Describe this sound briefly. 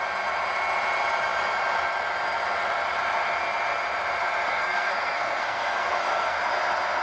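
HO scale model diesel locomotive and train running on the track.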